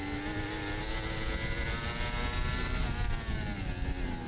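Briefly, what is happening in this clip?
Racing superbike engines heard from onboard cameras, cutting from one Yamaha or Ducati to the next: revs climb in steps through upshifts and fall away on the brakes into corners.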